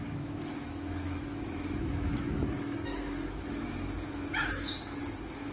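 A steady low hum, with one short, high squeal that falls sharply in pitch about four and a half seconds in.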